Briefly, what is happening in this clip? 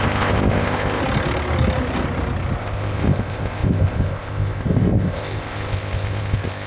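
A Mahindra 475 DI tractor's diesel engine runs steadily as it pulls a loaded earth trolley away.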